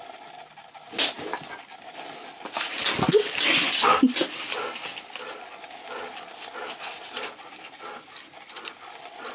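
A husky gives a brief breathy vocal outburst with two short yelps in it, about three to four seconds in. After that come faint light clicks as it stands and moves about on the wooden floor.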